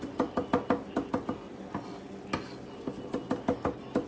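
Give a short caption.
Chef's knife chopping parsley on a wooden chopping board.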